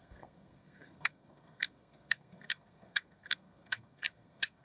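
A small black yacht-panel circuit breaker, its switch mechanism freshly repaired, being flicked on and off by hand. It gives a run of about ten sharp clicks, two to three a second, starting about a second in.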